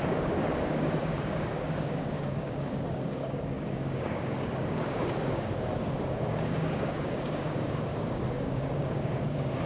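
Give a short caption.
Boat engines running with their pitch wandering up and down, over the wash of breaking waves and wind buffeting the microphone.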